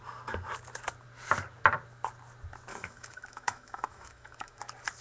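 A knife slitting the plastic wrap of a trading-card hobby box, then the cardboard box being opened by hand: scattered small clicks, scratches and crinkles, with a couple of sharper clicks about one and a half seconds in.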